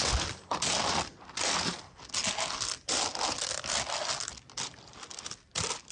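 Footsteps crunching on loose gravel, about two steps a second, stopping shortly before the end.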